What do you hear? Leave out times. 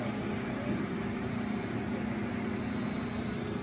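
Steady hum and whir of machinery running in a large aircraft hangar, with a constant high whine over a low drone and no change throughout.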